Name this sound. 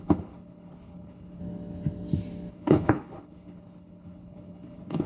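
knife chopping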